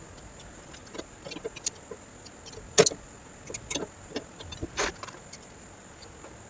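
Metal hand tools clicking and clinking on bolts, with sharper metallic knocks about three seconds and five seconds in.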